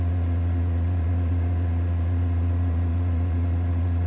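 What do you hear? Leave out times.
XCMG truck crane's diesel engine running with a steady drone.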